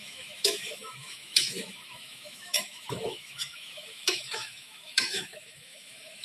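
Metal spatula knocking and scraping against a non-stick wok as sliced eggplant and chicken giblets are stir-fried, in sharp strokes about once a second over a steady faint sizzle. The strokes stop about five seconds in.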